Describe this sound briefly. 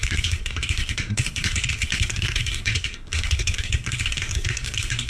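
Rapid, continuous typing on a Geonworks Frog tenkeyless mechanical keyboard: lubed Cherry MX Hyperglide black linear switches on a tadpole-mounted aluminium plate, with GMK Carbon keycaps, giving a slightly deep clack. The keystrokes stop briefly a few times.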